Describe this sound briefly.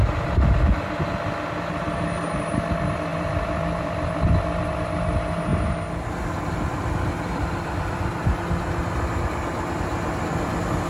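John Deere 6190R tractor's six-cylinder diesel engine idling steadily.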